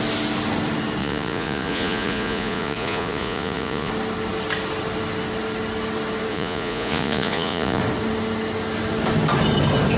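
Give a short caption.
Steady hum of a CNC machining centre in a factory, with sharp metallic clicks and clinks as steel wheel-hub parts are handled on the machine's fixtures. There are a few short bursts of hiss.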